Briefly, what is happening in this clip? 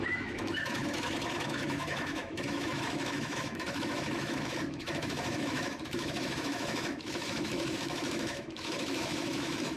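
Wood lathe turning a rough areca palm root while a gouge roughs it down.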